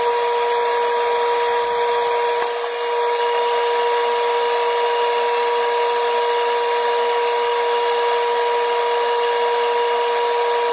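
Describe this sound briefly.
Wood lathe running with a steady motor hum.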